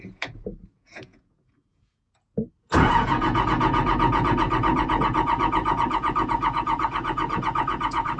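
Allis-Chalmers 200's six-cylinder diesel engine cranking over on the starter with an even, rhythmic chug, but not firing: a hard start that won't catch. A few light clicks come before the starter engages about two and a half seconds in.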